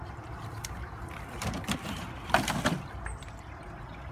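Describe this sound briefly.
Shallow stream trickling steadily, with a few short knocks.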